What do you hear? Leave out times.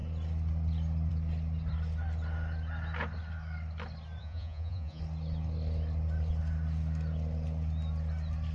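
A steady low drone from an engine or motor runs throughout.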